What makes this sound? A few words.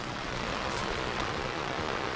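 wind and surf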